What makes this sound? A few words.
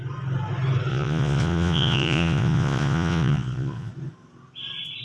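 bulbul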